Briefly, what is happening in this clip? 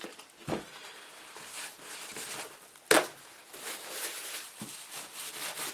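Hand cleaning of a phenolic radio front panel.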